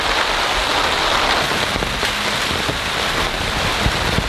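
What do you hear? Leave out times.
Heavy rain pouring steadily, a dense even hiss.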